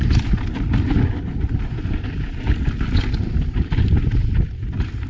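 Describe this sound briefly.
Mountain bike ridden fast down a dry, loose, dusty dirt trail, heard from a camera on the rider: a continuous rush of wind over the microphone, with tyres scrabbling on the dirt and the bike rattling over rough ground in many short knocks.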